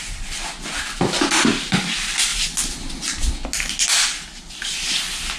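Irregular rustling and light knocks of things being handled, strongest about one and a half seconds in and again briefly about four seconds in.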